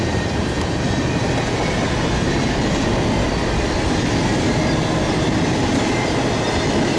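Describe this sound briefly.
Freight cars of a Canadian Pacific mixed freight train (tank cars and covered hoppers) rolling past at close range: a loud, steady rumble of steel wheels on the rails with rapid clickety-clack over the rail joints.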